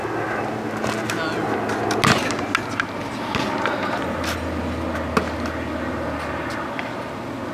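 A basketball striking and bouncing on an outdoor asphalt court: several sharp thuds, the loudest a little over two seconds in, followed closely by a few quicker bounces, then single thuds later.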